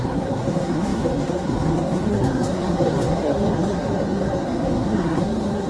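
Steady mechanical hum and air noise, heard from inside a car cabin, with a few faint high crackles.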